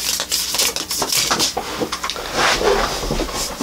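A tarot deck being shuffled by hand: soft papery rustling with many small, irregular flicks and taps of the cards.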